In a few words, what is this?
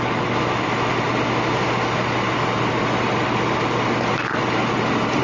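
fan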